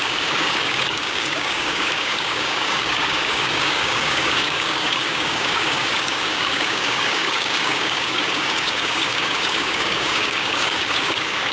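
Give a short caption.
Steady rushing of running water, with faint scattered ticks.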